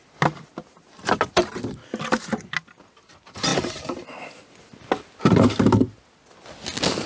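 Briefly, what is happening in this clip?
Split firewood logs knocking and clattering against each other as they are pulled from a woodpile and dropped into a wooden carrying rack. It comes as a series of sharp knocks.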